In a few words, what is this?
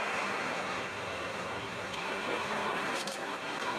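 traffic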